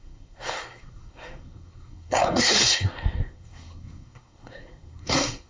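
A person sneezes once, loud and wet, about two and a half seconds in. A couple of short, quieter breaths come before it, and another short breath follows near the end.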